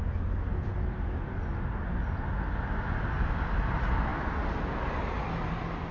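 Steady outdoor rumble and hiss with no clear engine note, fading away near the end.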